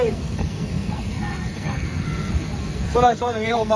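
Voices calling out briefly at the start and again near the end, over a steady low rumble.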